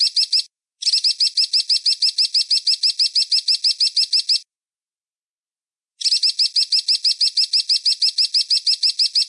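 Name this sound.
eagle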